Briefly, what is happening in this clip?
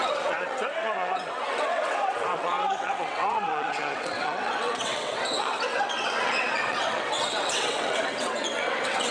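A basketball dribbling and bouncing on a hardwood gym court during play, under constant crowd and player chatter, with the sound of a large gym hall.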